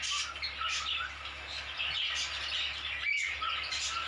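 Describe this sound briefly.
Parrot chicks calling without pause, a dense chatter of many short, high squawks and chirps overlapping one another.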